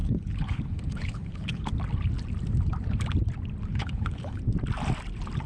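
Wind buffeting the microphone aboard a small outrigger fishing boat: a steady low rumble with scattered light knocks and a brief rush of noise about four and a half seconds in.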